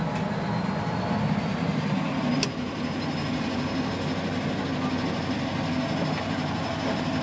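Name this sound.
turboprop engine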